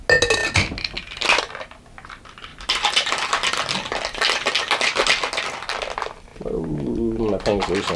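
Ice rattling hard and fast inside a tin-on-tin Boston cocktail shaker being shaken for about three and a half seconds, after a few sharp knocks as the shaker is closed.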